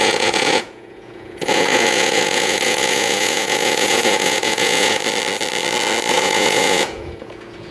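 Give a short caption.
Electric arc welding on a steel roof truss, in two beads.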